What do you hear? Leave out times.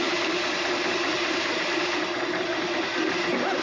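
3D printer printing: its stepper motors whine in short tones that jump between pitches as the print head moves back and forth, over a steady hiss.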